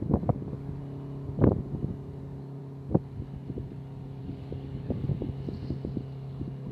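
A steady low engine hum with scattered knocks and clicks over it; the loudest knock comes about one and a half seconds in.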